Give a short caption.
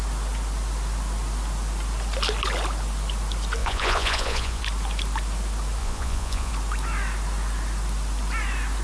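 A hooked common carp splashing at the surface as it is played toward a landing net: a few short splashes.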